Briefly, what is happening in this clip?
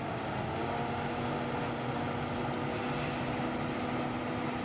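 John Deere 850K crawler dozer's diesel engine running steadily as the dozer pushes sand with its blade.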